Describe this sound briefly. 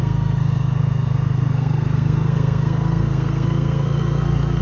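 Motorcycle engine running steadily at cruising speed while riding, with road and wind noise.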